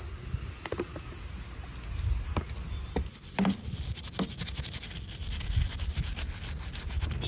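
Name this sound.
scrubbing brush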